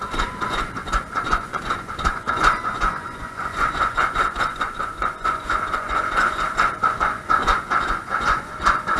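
Summer toboggan sled running fast down a metal trough track: a steady rattling hum with frequent clicks and knocks.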